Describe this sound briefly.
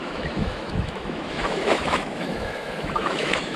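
Shallow seawater sloshing and splashing around rocks and hands in a rock pool, with scattered irregular knocks and clatters as stones are handled.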